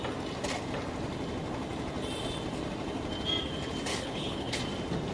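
Busy street noise: a steady rumble of motorbikes and cars with a few short high-pitched horn beeps and a few sharp knocks.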